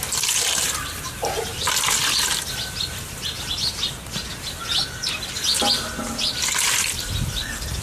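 Coconut milk wrung by hand from grated coconut in a cloth, splashing and trickling into a steel bowl in a few bursts: about half a second in, around two seconds, and around seven seconds.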